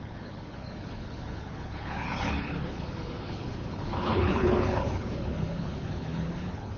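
Street traffic: two motor vehicles pass, one about two seconds in and a louder one about four seconds in, each swelling up and dying away over a steady low hum.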